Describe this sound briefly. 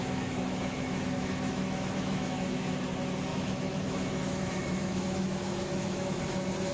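Tractor engines and a tractor-driven maize forage harvester running steadily under load while chopping maize for silage. The sound is a constant mechanical drone with a dense rushing noise.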